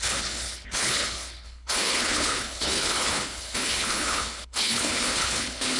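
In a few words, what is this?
impact wrench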